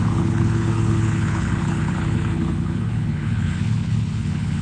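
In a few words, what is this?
riding mower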